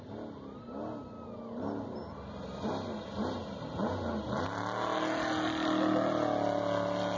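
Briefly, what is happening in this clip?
Trophy truck race engines revving hard.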